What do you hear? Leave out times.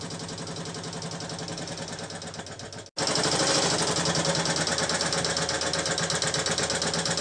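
Late-1940s Montgomery Ward Supreme Reversible Rotary (National RBR-2W) sewing machine running and stitching through cloth with a fast, even rhythm of needle strokes.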